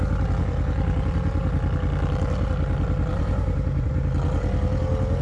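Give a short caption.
Polaris RZR side-by-side's engine running steadily at low revs, its note wavering slightly, heard from inside the cab.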